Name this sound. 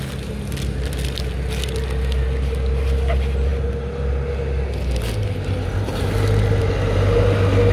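motorcycle engine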